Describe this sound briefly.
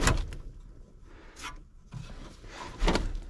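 Knocks and scraping of an evaporator coil and its drain pan being worked loose from the coil housing.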